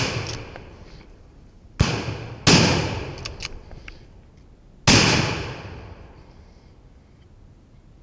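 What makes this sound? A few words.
rifle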